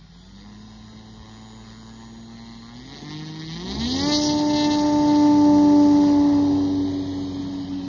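Engine of a radio-controlled propeller model plane running up to full throttle. Its pitch climbs in steps, then holds steady while the sound grows loud, peaks a couple of seconds later and fades.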